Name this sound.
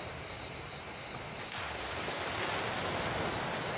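sea waves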